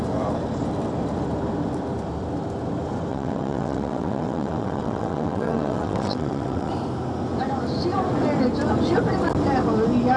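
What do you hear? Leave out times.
Cabin of a moving tour coach: steady low engine and road rumble.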